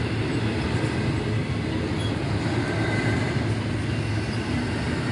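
Double-stack intermodal freight train rolling slowly past: a steady rumble of the well cars' wheels on the rails.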